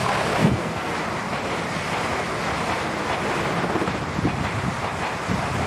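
Passenger train passing through a station at speed: a steady loud rush of wheels on rails and air, with a few sharp clacks from the wheels.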